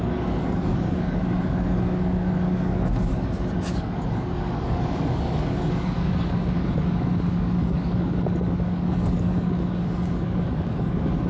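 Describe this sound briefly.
Steady engine and road drone heard from inside a car cruising on an expressway, with a constant low hum and a few faint clicks.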